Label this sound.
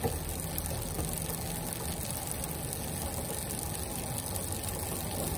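bike trainer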